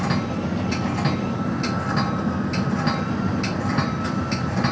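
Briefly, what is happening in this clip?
Metra passenger train running, heard from inside its Nippon Sharyo cab car: a steady low rumble of the train rolling along the track, with sharp, evenly spaced ticking throughout.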